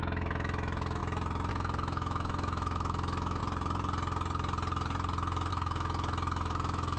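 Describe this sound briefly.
Outrigger bangka's engine running steadily under way: a loud, constant low drone.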